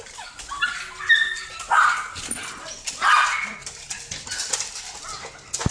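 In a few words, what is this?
dog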